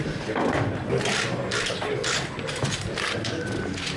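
Several short, crisp rustles of sheets of paper as documents are signed and pages turned, over a low murmur of voices in a room.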